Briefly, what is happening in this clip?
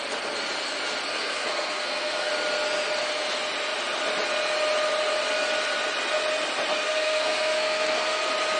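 Electric commuter train running on jointed rail, heard from the driver's cab: the traction motors and gears give a steady whine over the rumble of the wheels, its pitch rising slowly as the train gathers speed.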